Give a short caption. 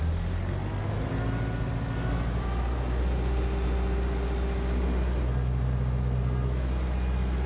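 Ursus C-360 tractor's four-cylinder diesel engine running steadily under load while pulling a cultivator through the soil, heard from the driver's seat.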